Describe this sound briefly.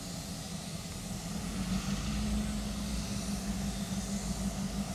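Diesel freight locomotives idling with a steady drone.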